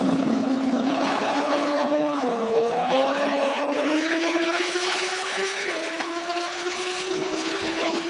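Two inline-four superbikes, a BMW S1000RR and a Suzuki GSX-R1000, accelerating hard in a drag race. The high engine note dips sharply about two and a half seconds in, then climbs steadily with a couple of brief steps in pitch.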